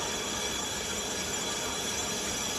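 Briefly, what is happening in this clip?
Lathe turning the outside diameter of a large phosphor bronze bushing, a D-style carbide insert cutting with a steady high-pitched whine.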